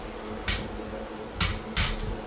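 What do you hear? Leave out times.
Handling and movement noise while filming: about seven short, irregular clicks and rustles over a faint steady hum.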